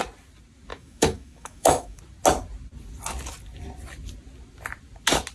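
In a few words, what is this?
slime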